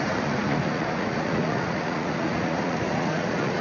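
Steady rumbling noise of a Hong Kong double-decker tram running along its street track, heard from the upper deck, mixed with the surrounding city traffic.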